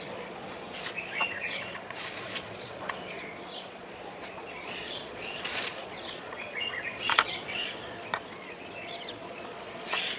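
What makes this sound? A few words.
birds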